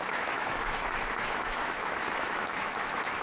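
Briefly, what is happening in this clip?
Audience applauding.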